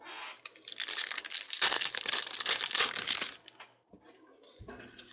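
Silver foil trading-card pack being torn open and crinkled: a dense burst of crackling and tearing lasting about two and a half seconds, then faint rustling as the cards are handled.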